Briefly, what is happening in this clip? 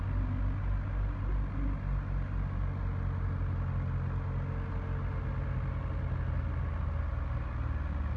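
HMT tractor's diesel engine running steadily at low speed, with an even low pulse.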